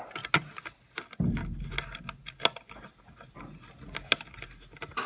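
Screwdriver clicking and scraping on the screws of a screw-terminal block as the power wires are clamped down on the laser's control board: scattered sharp metallic clicks, with a low rumble of handling through the middle.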